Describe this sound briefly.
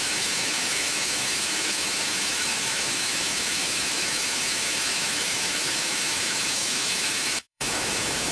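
Nakanishi HTS-1500 air turbine spindle running at 150,000 rpm while micro-milling hardened steel: a loud, steady hiss of compressed air.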